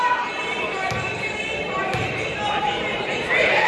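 Basketball bouncing on a hardwood gym floor, about once a second, under the murmur of crowd voices echoing in the hall.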